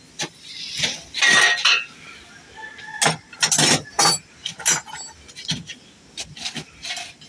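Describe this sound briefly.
Scattered light metallic clicks and clinks of metal parts being handled at a concrete pump's hydraulic valve block.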